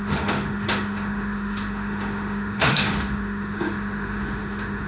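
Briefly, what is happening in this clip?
Plastic wire-harness connectors being pressed and pulled off a washing machine's control board.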